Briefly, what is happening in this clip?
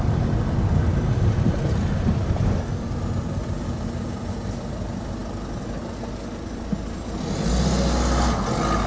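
Steady low rumble of a car driving along a lane, engine and tyre noise.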